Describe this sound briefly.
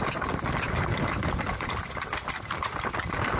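Clip-clop of the hooves of a pair of horses drawing a carriage along a dirt track, a steady run of hoof strikes over the rolling noise of the carriage.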